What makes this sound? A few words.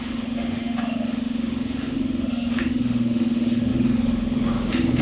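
cat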